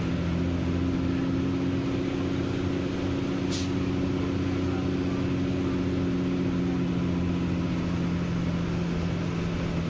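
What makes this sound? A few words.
vehicle engine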